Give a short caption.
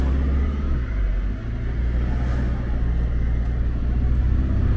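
A car driving on the road.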